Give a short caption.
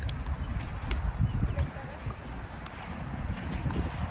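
Low, fluttering rumble with faint distant voices, broken by scattered sharp clicks or knocks.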